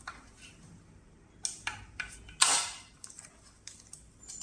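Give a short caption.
Screwdriver loosening the screws that hold the front section to an electric scooter's deck: scattered small metal clicks and scrapes.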